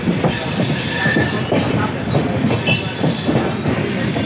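Passenger train running, heard from inside the coach: a steady rumble with irregular knocks and rattles of the wheels and carriage, and short high-pitched squeals now and then.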